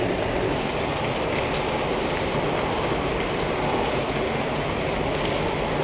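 Green beans and onions frying in a pan, a steady soft sizzle. There is a single click just after the start.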